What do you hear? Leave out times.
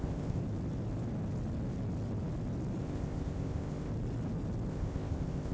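Boeing 737-700's CFM56-7B jet engines heard in the cabin over the wing: a lower running sound with steady tones builds slowly.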